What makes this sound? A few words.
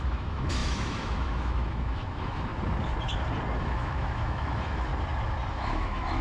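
semi truck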